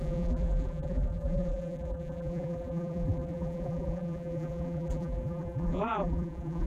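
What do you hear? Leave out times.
Inside the cabin of a Peugeot 407 with the ES9A V6 engine, cruising at highway speed: a steady low road and tyre rumble under a steady engine hum that sinks slightly in pitch.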